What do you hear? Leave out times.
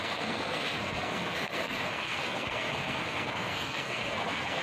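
River water rushing steadily, with the wash and small splashes of people moving and swimming through it.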